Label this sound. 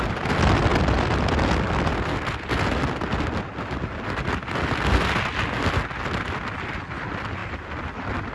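wind noise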